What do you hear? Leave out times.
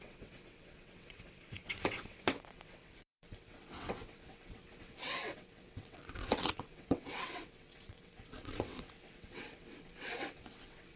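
Kitchen knife slicing through a peeled raw chayote and knocking on a plastic cutting board: irregular crisp cuts and sharp taps, some in quick clusters.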